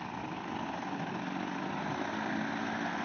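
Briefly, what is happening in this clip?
Paramotor engine and propeller running and being opened up for a forward launch, growing steadily louder.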